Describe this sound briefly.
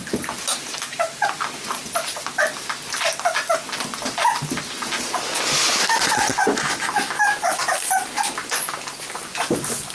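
Newborn puppies suckling from a baby bottle: wet clicking and smacking of sucking, with short high squeaks and whimpers between.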